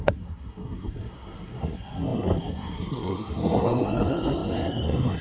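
Scale RC helicopter spooling up for takeoff: the rotor motor's whine rises steadily in pitch as the main rotor gathers speed, with a rushing rotor noise building under it. A couple of sharp clicks come just before the whine starts.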